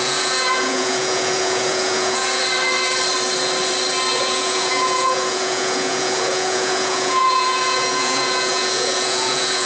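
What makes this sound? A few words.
milling machine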